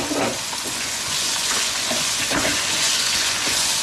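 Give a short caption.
Raw chicken pieces sizzling as they fry in onion-tomato masala in a nonstick wok, stirred with a wooden spoon.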